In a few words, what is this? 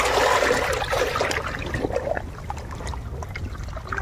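sea waves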